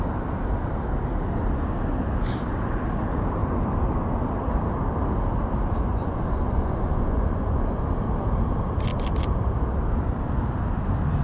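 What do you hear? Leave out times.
Street traffic noise: a steady rumble of cars and buses passing on a busy road, with a few short clicks.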